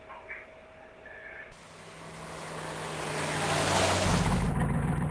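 A motor vehicle starts up suddenly about one and a half seconds in, as a rushing noise over a low engine hum that grows steadily louder, then cuts off abruptly at the end.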